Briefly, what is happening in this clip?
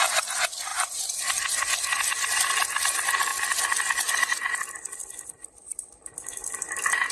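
Many marbles rolling and clattering down a wooden slope with popsicle-stick deflectors.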